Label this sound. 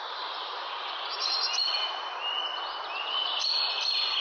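bird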